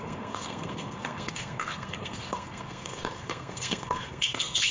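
Pickleball paddles striking the plastic ball, a series of sharp pops, a few at first and coming faster from about three seconds in, with footsteps on the hard court.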